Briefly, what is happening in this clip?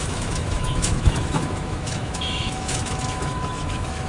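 Street ambience heard from a moving bicycle: steady wind and road rumble on the camera microphone.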